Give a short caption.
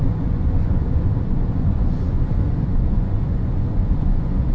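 Steady cabin noise inside a Boeing 787-8 airliner in flight: a low rumble of airflow and its Rolls-Royce Trent 1000 engines, with faint steady tones above it.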